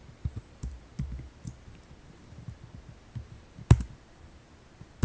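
Computer keyboard typing: scattered key clicks, with two louder, sharper key strikes, one about three and a half seconds in and one near the end.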